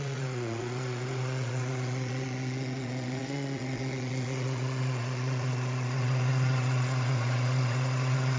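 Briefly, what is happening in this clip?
Stihl MS880 two-stroke chainsaw running steadily while ripping a slab along a large oak trunk in an Alaskan chainsaw mill with a 64-inch bar.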